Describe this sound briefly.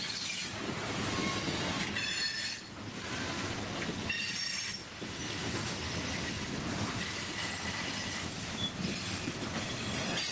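Loaded CSX coal hopper cars rolling past: steel wheels running and clicking over the rail, with high-pitched wheel squeal that comes and goes.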